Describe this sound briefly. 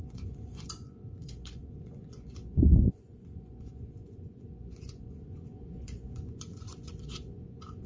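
Small bristle brush scrubbing and scraping inside the metal mechanism of a Kenmore 158 sewing machine, giving irregular light scratches and clicks.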